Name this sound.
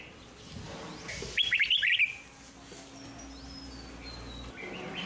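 bulbul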